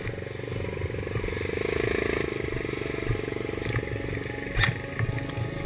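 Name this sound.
buggy engine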